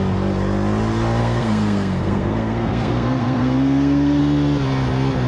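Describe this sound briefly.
Suzuki LT-Z400 sport quad's single-cylinder four-stroke engine running under way.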